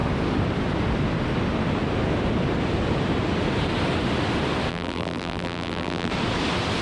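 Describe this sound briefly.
Ocean surf breaking on a sandy beach: a steady rush of waves.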